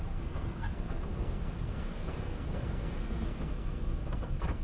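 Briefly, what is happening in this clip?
Suzuki Jimny engine driving off-road over a steady rumble, with wind buffeting the microphone.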